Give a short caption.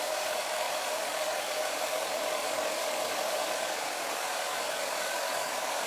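Handheld hair dryer running steadily.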